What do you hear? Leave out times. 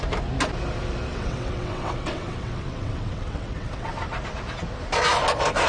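Nissan Serena Highway Star's power sliding door mechanism clicking and knocking as it is worked on.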